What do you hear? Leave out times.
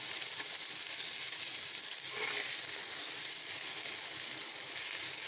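Sautéed vegetables sizzling steadily in a hot steel pan as cooked basmati rice is stirred in with a perforated steel ladle, with a few light scrapes of the ladle against the pan.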